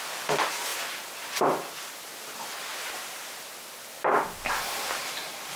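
A paperback book and a glass mug being set down on a wooden tabletop: a few short knocks, the loudest about four seconds in, with faint handling between them.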